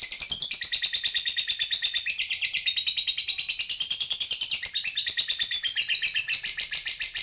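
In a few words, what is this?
lovebird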